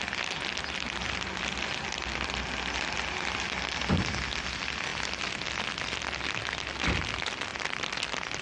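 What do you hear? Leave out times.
Steady light rain pattering and crackling on wet pavement.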